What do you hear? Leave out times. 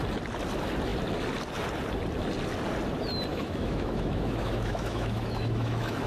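Rushing river water, a steady noise, with a few short high falling chirps now and then.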